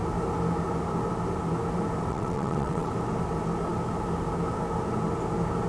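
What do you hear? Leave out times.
Steady machine hum with several held tones over a low rumble and faint hiss, as from a film projector running while a silent home movie plays.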